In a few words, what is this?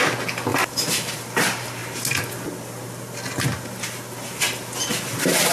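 boiling water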